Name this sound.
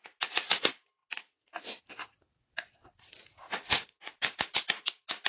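hammer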